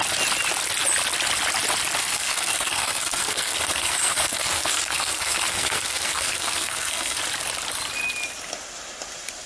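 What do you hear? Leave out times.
Steady rush of running water, like a flowing stream, with short high chirps scattered through it.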